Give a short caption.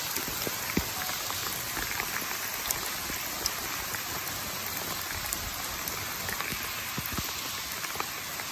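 Steady outdoor background hiss, with many faint scattered crackles and ticks and a few sharper clicks.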